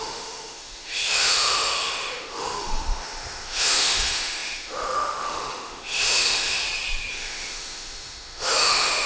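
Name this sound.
breathing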